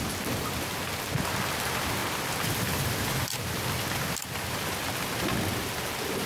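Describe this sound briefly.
Thunderstorm: steady rain with several rolls of thunder.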